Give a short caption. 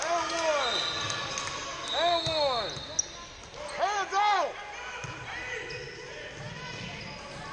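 Basketball game noise in a large gym: a ball dribbling and bouncing on the hardwood floor, sneakers squeaking in short rising-and-falling chirps, and indistinct voices calling out.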